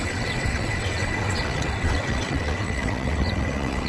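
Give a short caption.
Riverside birds calling.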